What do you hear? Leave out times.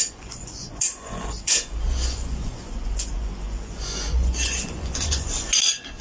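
Flat steel pieces clinking and tapping as they are stacked on an anvil.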